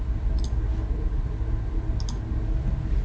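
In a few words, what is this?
clicks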